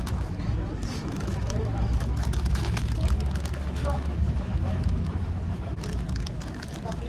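Paper wrapper of a döner crinkling and rustling in the hands close to the microphone, many short crackles, over a steady low street rumble and faint background voices.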